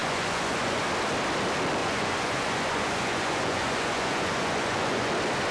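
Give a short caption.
Loud, steady rush of wind and tyre noise from a car driving at freeway speed.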